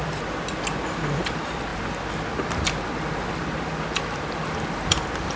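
Close-miked eating by hand: chewing and wet mouth clicks, and fingers mixing rice and fish curry on a plate, heard as scattered short sharp clicks, the loudest about four and a half seconds in, over a steady low hum and hiss.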